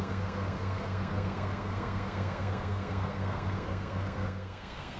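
Passenger ferry boat's engine running with a steady low drone over water and hull noise; the drone eases off and gets quieter near the end.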